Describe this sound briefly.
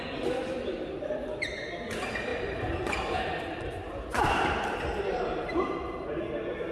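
Badminton rally in a large indoor hall: rackets strike a shuttlecock in a series of sharp hits.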